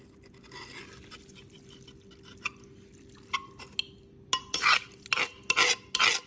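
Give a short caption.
Dressed rice-noodle salad being stirred and lifted in a wooden mortar.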